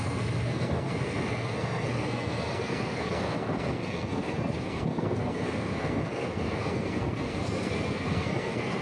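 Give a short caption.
WDM diesel locomotive passing close by hauling a passenger train.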